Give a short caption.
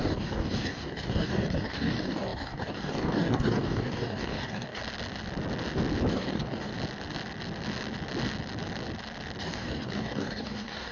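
Wind and road noise on a bicycle-mounted camera's microphone while riding along a street.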